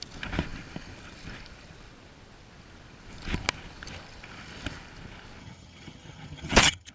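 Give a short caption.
Handling sounds from unhooking a skate with pliers: scattered clicks and rustles of hands, tool and clothing close to the microphone.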